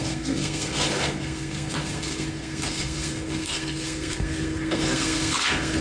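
Leaves and tender shoots being stripped by hand from leafy vine stems: irregular soft rustling and small crackles, with a louder rustle near the end. A low steady hum runs underneath.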